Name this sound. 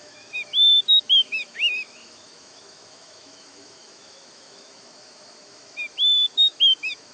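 white-eye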